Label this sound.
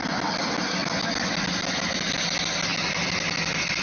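truck engine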